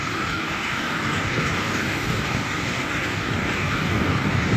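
Hino RN285 coach's rear-mounted six-cylinder diesel engine running close by, with road traffic, growing louder near the end.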